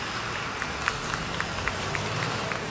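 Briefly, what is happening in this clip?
Outdoor sports-ground ambience.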